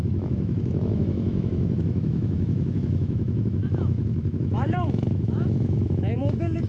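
Motorcycle running at road speed with heavy wind noise on the helmet microphone, a steady low rush. Short raised voice calls break through at the start, about four and a half seconds in and several times near the end.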